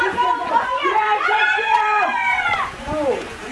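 Teenagers' voices talking and calling out excitedly over one another, with one long drawn-out call in the middle.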